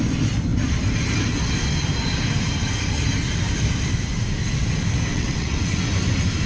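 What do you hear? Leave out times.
Double-stack container cars rolling past at close range: a heavy steady rumble of steel wheels on rail with a high squeal of wheels rubbing against the rails on top, the squeal easing off briefly a few times.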